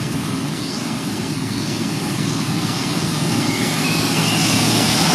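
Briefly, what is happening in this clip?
Outdoor ambience.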